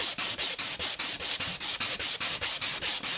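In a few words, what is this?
sandpaper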